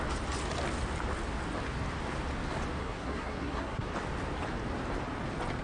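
Steady outdoor city street ambience: a continuous low rumble of distant road traffic with a few faint ticks and clicks.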